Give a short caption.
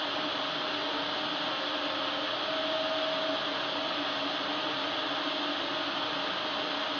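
Epilog Mini 24 35-watt CO2 laser cutter running while it cuts 3 mm wood: a steady whirring air noise from its fans and motors, with a constant hum underneath.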